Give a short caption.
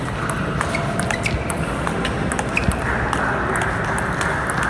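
Table-tennis balls clicking off paddles and table in a rally, many irregular sharp clicks, with a few brief shoe squeaks on the sports floor.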